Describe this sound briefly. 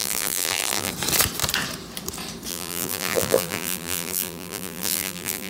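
Foil wrapper of a Pokémon trading-card booster pack being torn open and crinkled.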